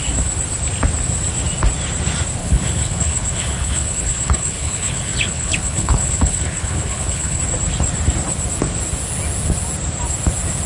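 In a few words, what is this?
insects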